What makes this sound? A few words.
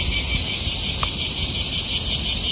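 insects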